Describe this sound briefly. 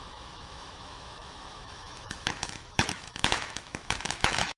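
Ground fountain firework hissing steadily as it sprays sparks.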